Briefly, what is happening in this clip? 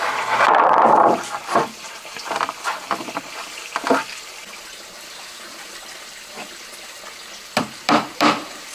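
Scattered knocks and taps of hand work on wood.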